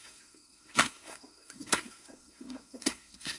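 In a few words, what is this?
chopping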